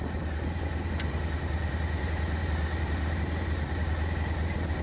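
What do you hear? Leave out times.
Honda ST1100 motorcycle engine idling steadily, with a few sharp clicks as the pannier and its mounting latch are handled.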